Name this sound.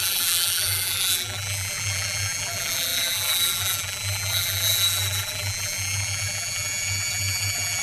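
rotary tool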